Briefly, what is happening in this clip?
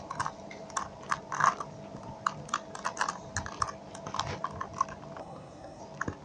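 A plastic 3x3 Rubik's cube being turned by hand: irregular quick clicks and clacks as the layers are twisted round, some in fast runs.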